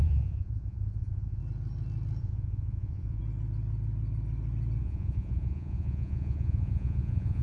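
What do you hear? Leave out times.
1983 Chevy C20 pickup carrying a truck camper, its engine running as it drives.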